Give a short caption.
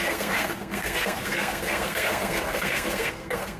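A wire whisk stirring dry flour mix in a plastic bowl: a rhythmic swishing and scraping of the wires through the powder and against the bowl.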